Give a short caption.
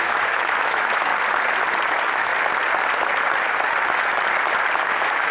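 Large audience applauding steadily, with one pair of hands clapping close by in a quick even rhythm over the crowd's applause.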